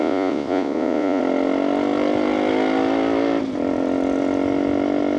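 KTM RC250's single-cylinder engine pulling hard under acceleration, its note climbing steadily, with two quick upshifts about one second and three and a half seconds in.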